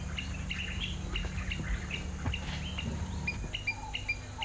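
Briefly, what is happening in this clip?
Forest ambience of birds and insects.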